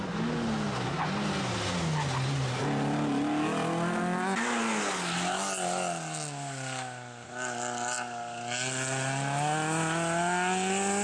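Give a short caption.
Peugeot 306 rally car's engine revving hard, its pitch climbing and dropping again and again as the car accelerates and slows through the course. The sound changes abruptly a few times.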